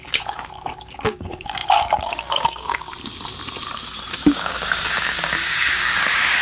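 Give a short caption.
A dark drink poured over ice into a glass.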